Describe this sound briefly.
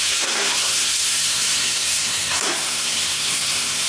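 Pork belly, onion and shimeji mushrooms sizzling steadily in a frying pan, with a dozen or so sharp clacks of wooden cooking chopsticks knocking against the pan as the stir-fry is turned.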